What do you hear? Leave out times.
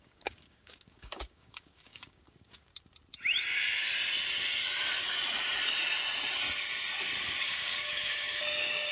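Small electric air pump whirring steadily as it inflates a Therm-a-Rest NeoAir XTherm sleeping pad.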